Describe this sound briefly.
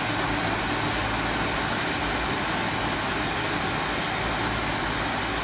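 Steady mechanical drone with several constant hums and a faint higher whine, unchanging throughout, like running machinery on an airport ramp.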